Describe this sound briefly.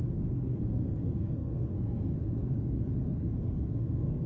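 Jet airliner cabin noise from a window seat during takeoff.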